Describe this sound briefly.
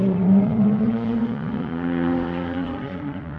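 Porsche 997 GT3 RS 4.0 naturally aspirated flat-six engines accelerating hard and driving past in several passes. The pitch climbs as they rev.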